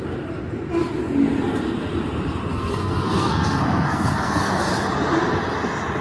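Freight train of tank cars rolling past on steel wheels and rails: a steady rumble, with two louder knocks about half a second in, growing louder and hissier in the middle.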